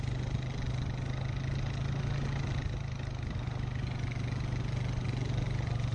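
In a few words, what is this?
ATV engine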